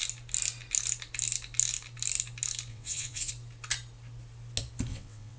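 The front drag knob of a Shimano FX4000FA spinning reel being unscrewed, its drag clicker ratcheting in a steady train of clicks, about four a second. The clicking stops about three and a half seconds in and is followed by a few single clicks as the knob comes free of the spool.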